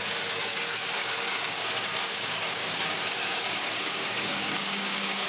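Woodchip blower trailer running, blowing woodchip through its delivery pipe with a steady, loud rushing noise, over the steady hum of a tractor engine.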